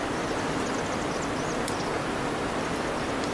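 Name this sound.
outdoor ambience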